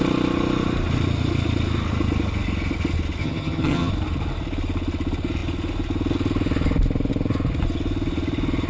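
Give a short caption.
Kawasaki KFX400 quad's single-cylinder four-stroke engine heard on board under way, its pitch rising and dropping as the rider accelerates and shifts through the gears, with a few sharp knocks along the way.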